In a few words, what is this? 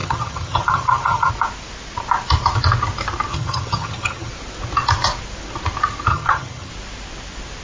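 computer keyboard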